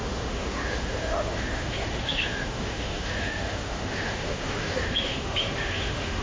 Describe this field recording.
markala morning birds along the river Niger, between some gardens.